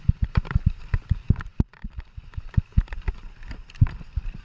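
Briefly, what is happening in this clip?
Mountain bike ridden over rough dirt trail.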